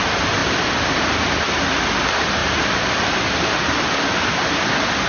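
Steady rush of running water, a little louder near the end.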